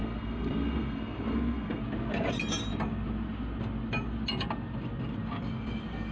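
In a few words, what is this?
hand tools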